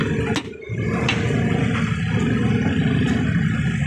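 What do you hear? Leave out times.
Metal scraper-chopper striking down through fried chicken onto a steel tawa griddle: several sharp metallic clacks at uneven spacing, chopping the pieces small. A steady low rumble runs underneath.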